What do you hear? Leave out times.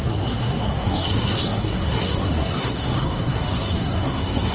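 Night insects such as crickets calling steadily in two high-pitched tones over a steady low rumble.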